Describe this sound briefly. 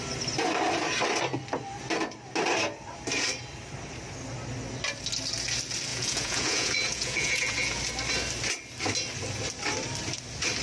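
Danggit (dried rabbitfish) pieces sizzling steadily as they fry in hot oil in a metal wok. A metal spatula clinks and scrapes against the wok now and then as the pieces are added and turned.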